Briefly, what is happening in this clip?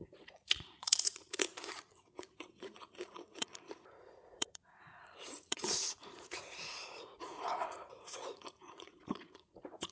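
Close-miked eating of a saucy prawn and potato seafood boil: wet chewing, biting and sharp mouth clicks, coming in bursts with short pauses between.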